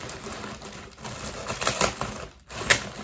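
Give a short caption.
Tissue paper and a clear plastic bag crinkling and rustling as they are handled and pulled apart.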